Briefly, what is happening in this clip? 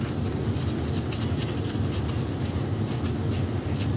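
Gloved hands screwing threaded brass pipe fittings together, with faint scratching and rubbing of the threads and gloves and light scattered clicks, over a steady low hum.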